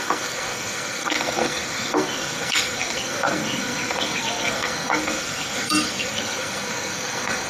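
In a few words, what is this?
metal clatter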